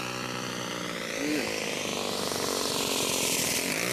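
Saito 14 cc four-stroke engine of an RC SE.5A biplane model droning in flight, then growing much louder and higher over the last second or so as the plane comes in low toward the microphone.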